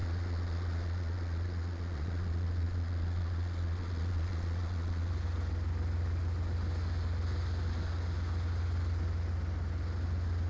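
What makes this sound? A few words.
tugboat engine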